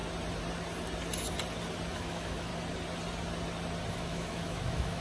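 Steady low hum and room noise, with faint clicks about one and a half seconds in and a few soft low bumps near the end.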